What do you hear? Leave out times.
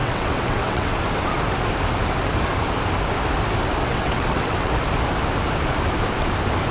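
River water rushing steadily over the shallow riverbed of the Kamo River, an even, unbroken wash of noise.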